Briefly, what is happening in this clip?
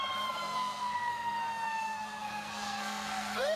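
Several emergency-vehicle sirens sounding at once from passing fire trucks and an ambulance: slow rising and falling wails overlap throughout.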